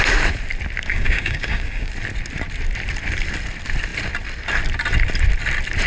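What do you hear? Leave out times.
Skis hissing and sliding through fresh powder snow.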